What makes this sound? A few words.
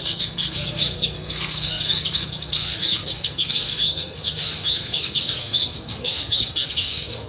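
bird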